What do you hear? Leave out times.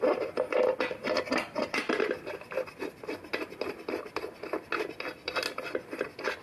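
Cast aluminium cover and small metal fittings clinking, knocking and scraping against a machined metal ring as they are handled and positioned by hand.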